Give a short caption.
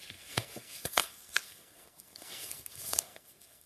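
Rubber swim cap being stretched and pulled on over a head, with hands and suit sleeves moving against it: a string of irregular sharp snaps and short rustles.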